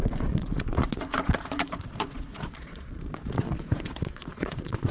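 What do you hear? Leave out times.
Boots scuffing and crunching on loose stones and gravel while scrambling down a steep slope, with many small clicks and knocks.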